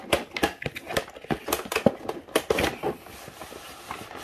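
Cardboard display box being handled and its sleeve slid off a foam tray holding a plastic-wrapped model airliner: a quick, irregular run of scrapes, rustles and clicks, the sharpest about two seconds in.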